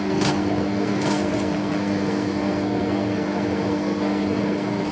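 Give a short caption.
Samsung WW90 front-loading washing machine turning its sudsy laundry in the drum during the pre-wash: a steady motor hum with two low tones, and a few faint clicks as the load and water move.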